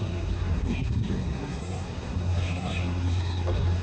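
A few faint, short chirps from Australian birds over a steady low background hum.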